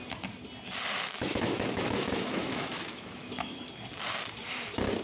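Aerial fireworks going off: a string of sharp bangs with crackling between them, a dense cluster of reports about a second in and another burst of bangs near the end.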